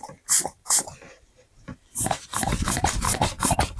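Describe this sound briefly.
Hand vacuum pump drawing on a Stihl MS211 chainsaw's fuel tank through the fuel line.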